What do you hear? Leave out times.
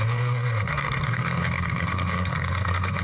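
Yamaha YZ250F dirt bike's 250 cc four-stroke single-cylinder engine running under throttle while riding, its pitch rising and falling with the throttle.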